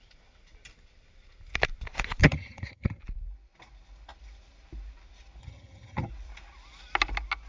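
Knocks and bumps from luggage and a handheld camera being moved about, over a low handling rumble: a cluster of sharp knocks about one and a half seconds in, a few single bumps, and another quick cluster near the end as a backpack is handled.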